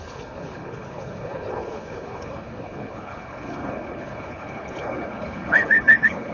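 Airplane passing overhead, a steady low rumble that slowly swells. Four short high chirps near the end.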